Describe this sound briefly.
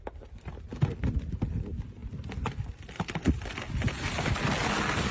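A tree's wood cracking and snapping under the push of an elephant, a run of sharp snaps.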